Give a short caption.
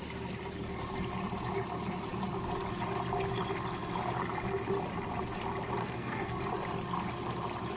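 Electric outboard with a brushless outrunner motor running the boat under way: a steady motor hum under a gurgling, water-churning sound. The gurgle is the propeller sucking in air, drawn in through the gap where the motor wires pass through the motor holder.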